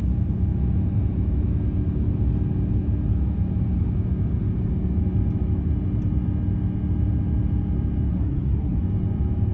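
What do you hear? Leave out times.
Airbus A350-900 cabin noise heard from a passenger seat: the Rolls-Royce Trent XWB engines and airflow make a steady, loud rumble with several steady hums over it, unchanged in pitch and level throughout.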